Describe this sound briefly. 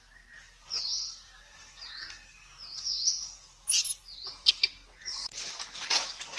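A small bird chirping over and over.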